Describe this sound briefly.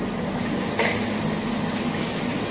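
Tap water running steadily into a sink.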